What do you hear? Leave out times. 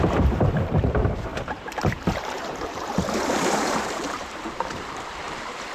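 Fast river water rushing and splashing around a kayak.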